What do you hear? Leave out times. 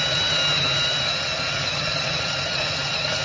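Cordless drill spinning a hand-fed grain mill's rollers, steadily crushing malt for brewing.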